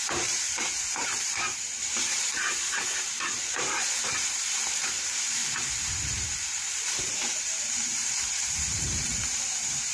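Pieces of pointed gourd sizzling in hot oil in a nonstick frying pan while a spatula stirs and turns them, clicking and scraping against the pan. The spatula clicks come mostly in the first half.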